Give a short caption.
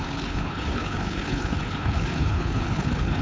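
Case IH JX100 tractor's diesel engine running steadily as it drags a rear-mounted levelling blade over dry dirt.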